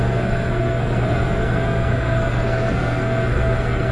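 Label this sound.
electric fireplace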